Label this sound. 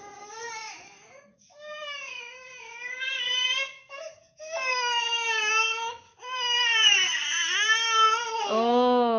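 baby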